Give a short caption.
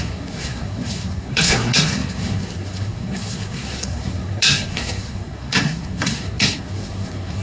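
Wooden chopsticks tossing sliced meat on a plate, clicking and tapping against the plate now and then.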